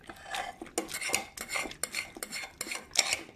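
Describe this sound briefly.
Close-miked eating utensil clicking and scraping against a dish in quick, dense runs of ticks.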